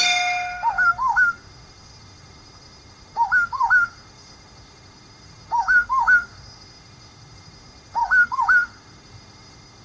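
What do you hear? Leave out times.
Black-throated laughingthrush singing.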